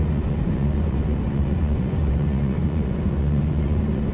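Scania R440 truck's six-cylinder diesel engine running at low speed, a steady low drone heard from inside the cab as the truck rolls slowly in traffic.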